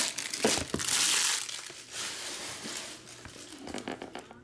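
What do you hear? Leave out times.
Plastic wrapping on a sealed trading card box crinkling and tearing as the box is unwrapped and opened.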